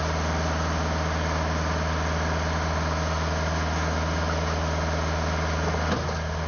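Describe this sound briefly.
Wood-Mizer portable band sawmill running steadily, its engine humming under a constant hiss as the band blade saws through a cherry log.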